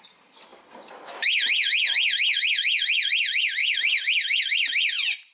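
Motorcycle anti-theft alarm siren, set off by a hand touching the bike, wailing in fast rising-and-falling sweeps, about five or six a second, from about one and a half seconds in. It cuts off suddenly near the end.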